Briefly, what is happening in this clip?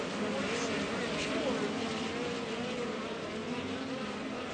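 Several dirt-track midget race cars running together in a pack. Their engine notes overlap and rise and fall as the drivers get on and off the throttle through the turns.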